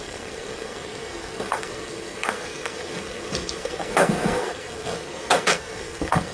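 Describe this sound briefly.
Scattered clicks and light knocks of handling work on a wooden bench while a sand-casting mould is set up: a small silver model set down and moulding sand tipped into a wooden flask.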